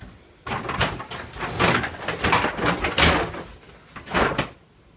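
Paper bag being handled: a quick, irregular run of rustles and light knocks, with two louder ones in the middle.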